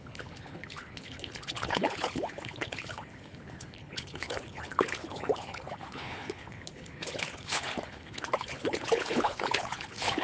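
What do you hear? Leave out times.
Fish feeding at the water surface, with irregular small splashes and slurps as they take floating feed pellets.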